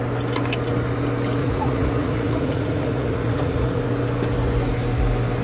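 A steady low hum of a running motor, with a faint click or two.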